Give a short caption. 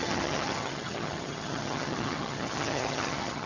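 Ocean surf: waves washing in and drawing back.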